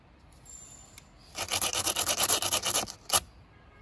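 A sealant pen's tip rubbed quickly back and forth over a rubber tyre-repair plug, a dense rasping scrape of about ten strokes a second for a second and a half, coating the plug with sealant, followed by one sharp click.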